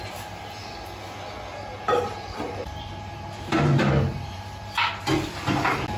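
Metal utensils and dishes clanking, a few separate sharp clatters with the loudest a quick cluster of strikes about three and a half seconds in.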